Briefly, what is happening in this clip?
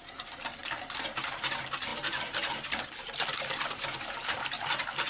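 Wire whisk beating a thin, milky matcha custard base in a glass bowl, the wires splashing through the liquid and clicking against the glass.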